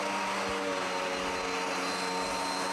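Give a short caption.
Dirt Devil Endura Max upright vacuum cleaner running on carpet: a steady motor tone over rushing airflow as it sucks debris into its dust bin.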